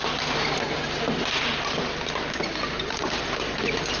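Badminton rally: sharp, irregular taps of rackets striking the shuttlecock mixed with players' footsteps on the court floor, over the steady hum of an indoor arena.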